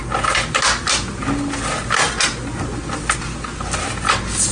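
Scattered sharp clicks and light taps, some in quick pairs, from craft supplies being handled: fun foam and tools for mounting a paper die-cut.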